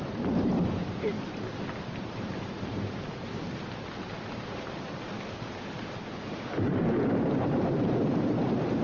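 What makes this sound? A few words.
thunderstorm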